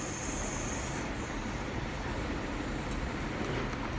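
Onions, mint and ginger-garlic paste sizzling in sesame oil in an aluminium pressure-cooker pan as they are stirred and sautéed, a steady even frying hiss.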